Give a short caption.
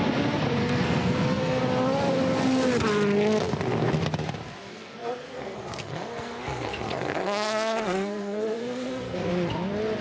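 Rally car engine at full throttle on gravel, pitch climbing steadily.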